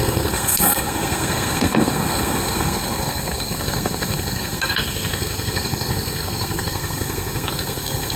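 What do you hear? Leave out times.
Steady high insect chirring, with a few sharp knocks and clicks of camping gear being handled.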